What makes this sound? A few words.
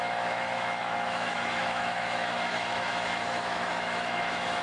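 leaf blower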